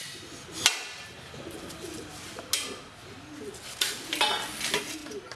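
Sword striking a round shield in a kalaripayattu sword-and-shield bout: sharp metallic clashes at irregular intervals, several over a few seconds, one of them ringing briefly.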